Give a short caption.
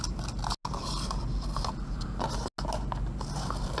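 Scissors cutting through a sheet of white paper in a series of short, irregular snips.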